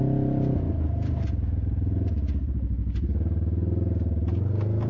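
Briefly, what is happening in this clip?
Side-by-side UTV engine running under way on a rough dirt trail, its pitch rising and falling several times as it speeds up and eases off. Scattered ticks and clatter from the machine rattling over the ground.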